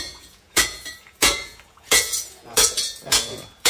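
A bell-metal bangle being struck with something metal: seven sharp clinks about two-thirds of a second apart, each ringing briefly with a clear bright tone.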